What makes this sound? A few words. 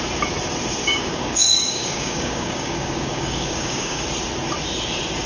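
air dryer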